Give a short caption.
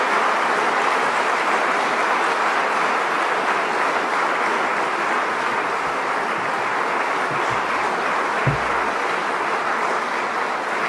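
Audience applauding: a steady, sustained round of clapping from a large seated crowd.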